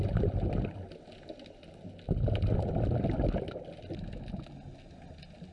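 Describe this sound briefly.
Scuba diver's regulator heard underwater.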